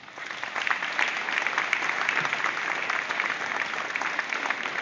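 Audience applauding, the clapping swelling within the first half second and then holding steady and dense.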